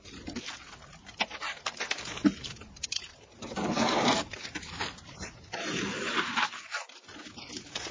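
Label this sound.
plastic sheeting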